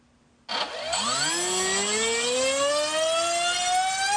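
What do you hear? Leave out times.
NTM PropDrive 3536 1800kV brushless motor spinning a TGS 6x4 propeller on a 5S LiPo.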